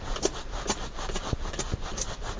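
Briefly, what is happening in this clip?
Irregular small clicks and taps of plastic parts being handled as hands work the front suspension and coil-spring shock on a Tamiya MF-01X RC car chassis.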